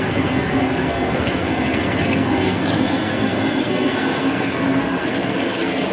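Gas burner running under a pot of boiling water: a steady rushing noise with a low hum.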